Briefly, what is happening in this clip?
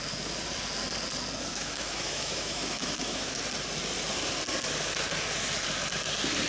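N-gauge model train (TOMIX Kintetsu 80000 series Hinotori, six cars) running on model track.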